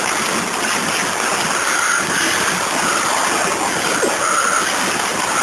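Wind and sea surf on an open shore, a steady rushing noise, with wind buffeting the microphone.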